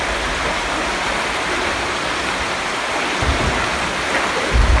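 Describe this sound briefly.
Steady rushing outdoor noise with irregular low rumbles of wind buffeting the microphone.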